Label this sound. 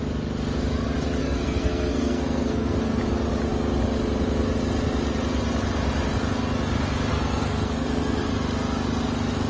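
tractor engine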